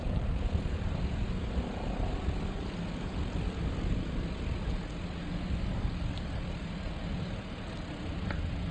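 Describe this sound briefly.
Wind rumbling on the microphone and tyres rolling on wet asphalt as a loaded touring bicycle rides along a town street.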